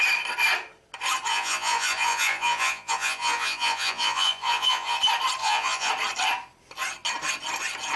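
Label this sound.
hand file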